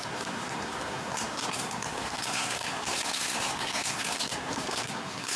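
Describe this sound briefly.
A small clear plastic bag crinkling and crackling as it is handled and pulled open, with dense crinkles and sharp clicks.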